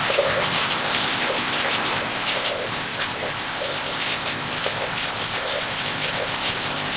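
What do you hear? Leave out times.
Steady rain falling on wet pavement.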